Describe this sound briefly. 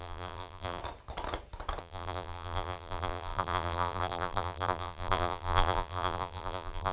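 Hoofbeats of galloping horses on stony ground.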